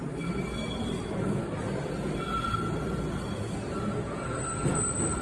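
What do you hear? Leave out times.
Subway trains in an underground station: a steady heavy rumble of cars on the rails, with wheels squealing in thin high tones.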